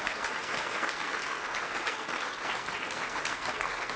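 Audience applauding steadily, thinning out at the very end.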